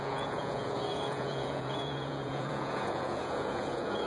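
Steady street noise around a car stopped in a crowd: a low engine hum that fades out about two-thirds of the way in, with people's voices mixed in.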